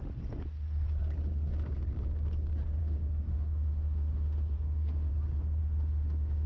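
Maruti Gypsy four-wheel-drive jeep being driven, its engine and road noise a steady low rumble with an even rushing noise over it.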